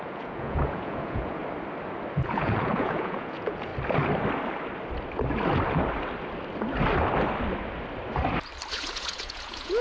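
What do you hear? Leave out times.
River water rushing around a kayak.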